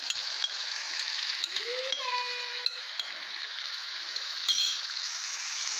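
Marinated liver pieces sizzling in hot oil and masala in a frying pan, with a few sharp clinks of a bowl or utensil against the pan, the loudest about five seconds in.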